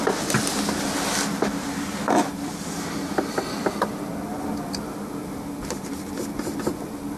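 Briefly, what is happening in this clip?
Oil-painting brush and tools handled at the palette.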